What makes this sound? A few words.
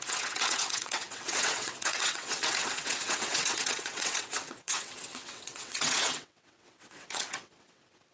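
chip bag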